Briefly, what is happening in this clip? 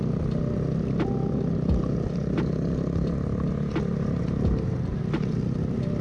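Motor scooter riding along a wet road: steady engine and road noise with wind on the microphone, and scattered sharp taps throughout.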